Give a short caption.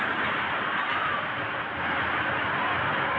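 Small steel roller coaster train running along its track close by, a steady rumbling roar of wheels on rails.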